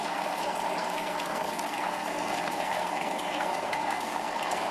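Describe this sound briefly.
Aquarium filter running: a steady splashing trickle of its outflow water, which is broken up by objects placed in the stream, over a low steady hum.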